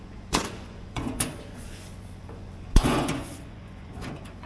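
Hands working at the Wheel Horse garden tractor's hood: a few light knocks, then one sharp metallic clank about three seconds in followed by a brief rattle, and fainter clicks near the end.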